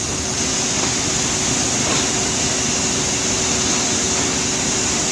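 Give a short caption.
Steady, loud machinery noise of a palm oil mill's threshing station.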